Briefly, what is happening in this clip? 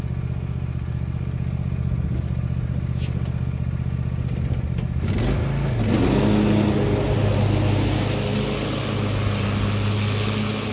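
Craftsman Z6000 zero-turn mower's engine running steadily while mowing.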